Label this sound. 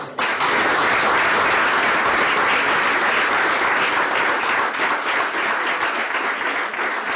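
applause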